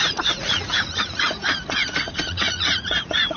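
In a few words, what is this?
laughter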